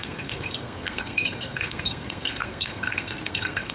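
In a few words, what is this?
pouring water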